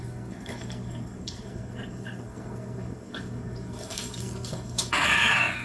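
A man gulping a drink from a glass in quiet swallows, then a loud, breathy "ahh" of relief after drinking, followed by a single sharp click.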